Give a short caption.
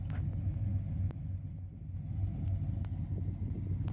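A 2008 Chevrolet Silverado's 5.3L V8 idling steadily. The engine has an aftermarket EPS camshaft, PRC ported heads, long-tube headers and a Magnaflow muffler.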